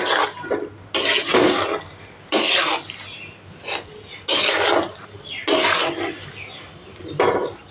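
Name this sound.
spatula in pan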